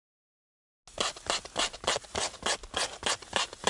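A hand tool scraping in quick, even strokes, about three a second, starting about a second in.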